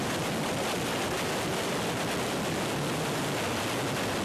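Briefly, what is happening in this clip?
Loud, steady rush of freefall wind buffeting the camera's microphone.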